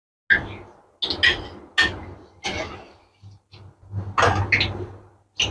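A steel slotted skimmer knocking against the rim of a kadhai and onto a plate as fried paneer balls are lifted out of the oil: a series of short clinks and knocks at irregular intervals.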